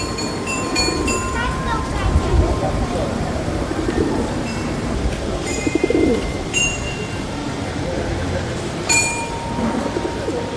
Kortenbos, Den Haag, Nederland - Kids on the Dance Chimes
Kids playing on the Dance Chimes in front the ice-cream parlor Florencia in Den Haag. And of course a lot of traffic, people and some pigeons.